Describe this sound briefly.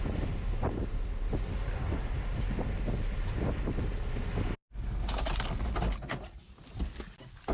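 Ute driving slowly over a gravel campground track, a steady low rumble with small knocks and rattles from the road.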